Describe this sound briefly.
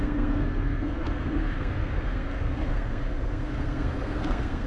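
Steady vehicle rumble with a low hum that slowly wavers in pitch and a few faint clicks.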